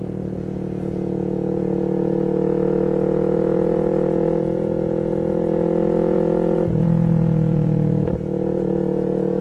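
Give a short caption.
Yamaha MT-25 parallel-twin engine through an R9 full exhaust system, under way. The engine note rises in pitch and breaks off several times as the rider shifts gears.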